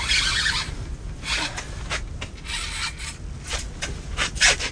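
Irregular rustling and rubbing from an angler's clothing and gear as he reels in a hooked fish and leans over the ice hole to land it: five or six short scraping swishes.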